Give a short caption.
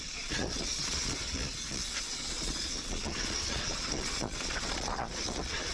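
Wind rushing over the action camera's microphone as a mountain bike descends a dirt trail at speed, with tyres on loose dirt and frequent knocks and rattles from the bike over bumps.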